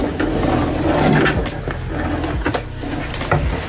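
Brother electric sewing machine running, stitching through denim, then stopping. A few short clicks and handling near the end as the fabric is pulled free.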